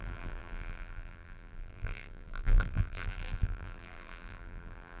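A quick cluster of several loud knocks and scrapes a little under three seconds in, over a steady background hiss.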